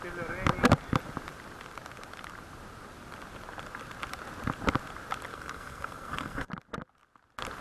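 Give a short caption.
Muffled, steady noise of a bicycle riding in the rain, with wet tyre and wind noise heard through a camera's waterproof case.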